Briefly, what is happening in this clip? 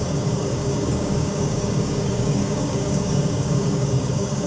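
Steady test noise played through a 3-way line array speaker box for computer measurement while its crossover delay is being set: a constant rushing hiss, strongest in the bass.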